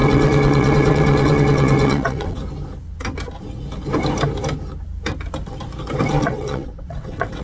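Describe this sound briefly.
Electric sewing machine stitching steadily.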